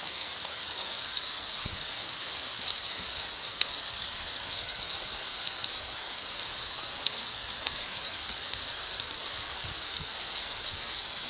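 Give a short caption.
Shallow river riffle running steadily over stones, with a constant high-pitched tone over it and a few sharp clicks scattered through.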